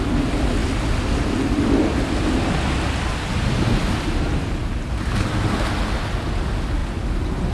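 Small waves washing onto the shore of a calm sea, a steady rush with a slightly brighter surge about four and a half seconds in, over low wind noise on the microphone.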